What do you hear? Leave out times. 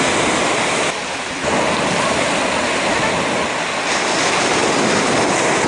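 Surf breaking and washing up a sandy beach: a steady rushing noise that jumps abruptly in level a few times.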